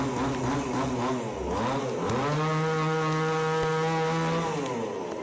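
Chainsaw engine: running at an uneven part-throttle speed, then revving up about two seconds in and holding a steady high pitch for about two seconds as it cuts through a storm-felled tree, then dropping back near the end.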